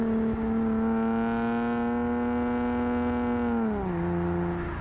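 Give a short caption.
Infiniti G37's 3.7-litre V6 through an aftermarket single-exit exhaust, driven hard. The engine note holds high and steady for long stretches, dropping and climbing again several times as it shifts and lifts off, with a few short sharp cracks.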